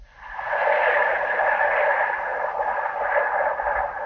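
A long, slow, faint exhale through the mouth, starting about half a second in and tailing off near the end.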